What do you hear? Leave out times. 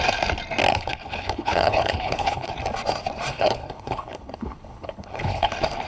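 Piglets nosing and mouthing at a camera in straw bedding, heard as close scraping and rustling against the microphone in irregular bursts.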